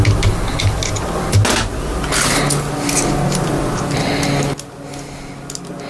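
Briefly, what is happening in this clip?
Small metal clicks and scrapes as a screwdriver pries the circlip off the back of a pin-tumbler lock cylinder.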